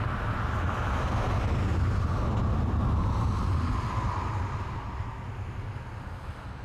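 A steady low rumble with a hiss above it, fading out gradually over the last couple of seconds.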